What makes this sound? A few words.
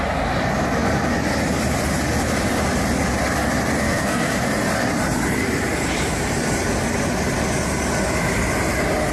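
road traffic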